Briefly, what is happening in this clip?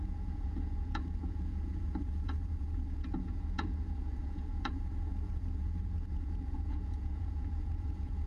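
A fishing boat's engine running steadily at a constant speed, a strong low hum with a steady whine above it. Scattered sharp knocks and clicks come from work on deck.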